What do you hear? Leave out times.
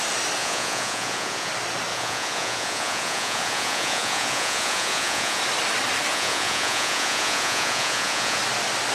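Model trains running on the layout: a steady rushing noise of wheels rolling on track, with a faint low hum underneath.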